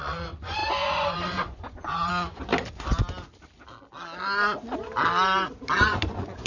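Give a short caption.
A flock of chickens clucking and calling.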